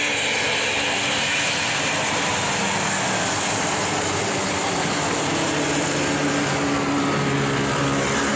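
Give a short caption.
A pack of racing snowmobiles' two-stroke engines running hard, several engine tones overlapping and shifting in pitch.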